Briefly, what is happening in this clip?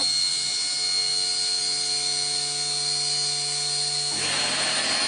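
Small electric motor of a homemade hand-held micro router running with a steady whine.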